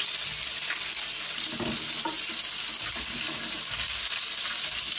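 Fish frying in oil in a small aluminium pan, with a steady sizzle and small clicks and scrapes of a metal spoon turning the pieces. A brief louder burst comes near the end.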